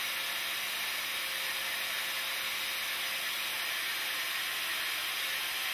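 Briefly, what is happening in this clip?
Pneumatic air motor driving a split-frame clamshell pipe cutter as its tool bit cuts into a steel pipe.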